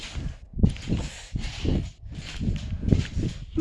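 Soft, irregular thumps about twice a second with rustling, from a child bouncing on a mattress while holding the camera.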